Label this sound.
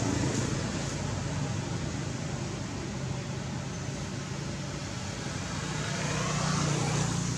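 engine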